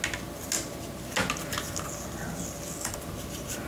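A few faint, sharp clicks and ticks from hands handling a thin metal die on cardstock while peeling post-it tape off it. There are four separate clicks, and the loudest comes about one and a half seconds in.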